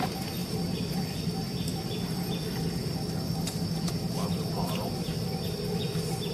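Steady high-pitched insect drone with runs of short repeated chirps, about two or three a second, over a low steady hum.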